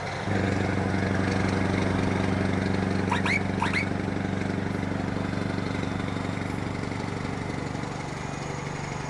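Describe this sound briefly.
Scania R500's V8 diesel engine running steadily as the truck drives along, over a haze of road and wind noise.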